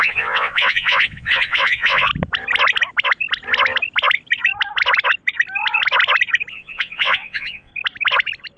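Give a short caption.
Common quail (batair) calls from a quail-hunting lure recording: a loud, dense run of short, rapidly repeated notes with only brief pauses.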